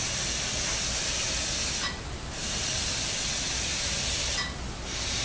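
Bee-Bot floor robot's small gear motors whirring faintly as it drives step by step across the mat, stopping briefly between steps about every two and a half seconds.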